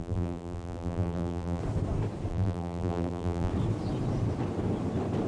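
Bombardier Global 7500 business jet's turbofan engines producing a loud, deep, continuous rumble with no clear tone.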